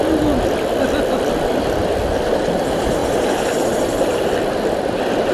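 Steady rush of a river running high and fast, an even wash of water noise with no breaks.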